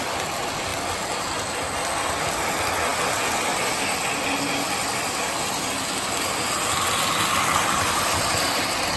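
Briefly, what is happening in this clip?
Lionel model trains running on track laid over carpet.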